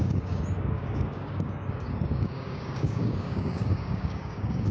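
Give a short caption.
Road traffic passing through an intersection.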